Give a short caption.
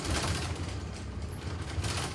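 Single-deck bus on the move, heard from inside the passenger saloon: a steady low engine and road drone with a faint steady whine, and knocks and rattles now and then as it goes over the road.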